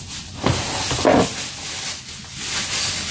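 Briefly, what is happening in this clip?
Plastic wrapping rustling and crinkling as items are pulled out of a hard plastic tool case.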